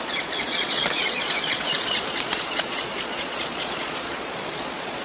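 Outdoor ambience: birds chirping and insects calling over a steady background hiss.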